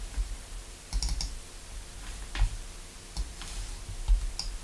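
A few faint, scattered computer mouse clicks over near-silent room tone.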